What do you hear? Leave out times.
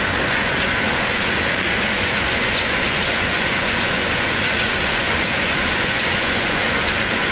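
Heavy rain falling steadily, a loud, even hiss that does not let up.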